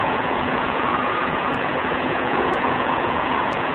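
Steady hiss of the recording's background noise, with a faint low hum underneath.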